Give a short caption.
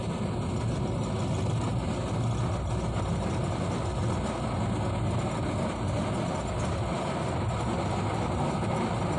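Manila LRT Line 1 electric light-rail train running at speed, heard from inside the car: a loud, steady rumble of the train on its rails.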